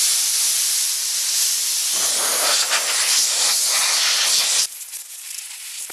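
Compressed-air blow gun blasting air over a small engine to clear grass and dirt, a loud steady hiss that cuts off sharply about five seconds in, followed by a fainter hiss.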